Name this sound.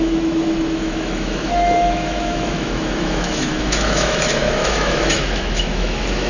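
road traffic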